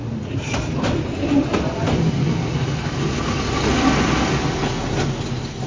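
Passenger train carriages rolling past at close range: a steady low rumble of wheels on rails, with occasional sharp clacks.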